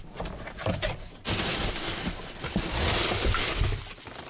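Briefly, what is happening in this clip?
Cardboard helmet box being handled and opened, with repeated knocks, thunks and scrapes, and a replica football helmet in a plastic bag being slid out with crinkling and rustling.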